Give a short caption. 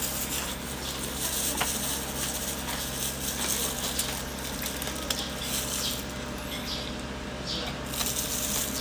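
Steady low background hum.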